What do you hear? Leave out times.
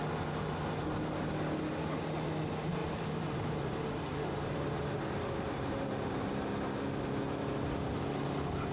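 Engine and road noise inside a Renault Clio's cabin at speed on a race track. The engine drones at a nearly steady pitch over an even rush of tyre and wind noise.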